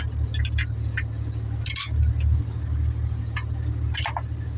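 A metal spanner clicks and clinks irregularly against the injector-pipe fittings of a four-cylinder diesel engine, with a louder clank about one and a half seconds in and another near the end. A steady low engine hum runs underneath.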